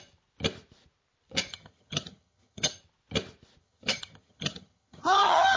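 A hand tool clicking sharply eight times, about one click every half second to a second, then a man screaming loudly in pain, his cry wavering in pitch.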